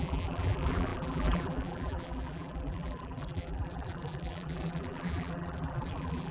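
Outdoor street ambience: a steady low rumble under a general hiss, with faint short high chirps scattered through and a brief knock about one and a half seconds in.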